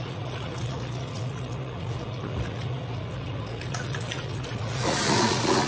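Hands rubbing and pressing butter over the skin of a raw turkey, soft wet handling sounds with a louder burst of handling noise about four and a half seconds in. A steady low hum runs underneath.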